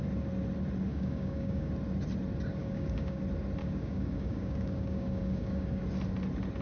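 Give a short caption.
Jet airliner engines running steadily at low thrust while taxiing, heard inside the cabin.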